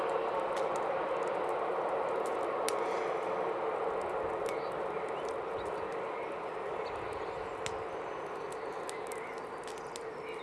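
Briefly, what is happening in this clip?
Wood fire crackling in an open fire pit.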